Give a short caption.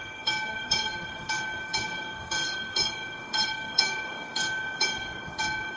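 A car drives past over the crossing.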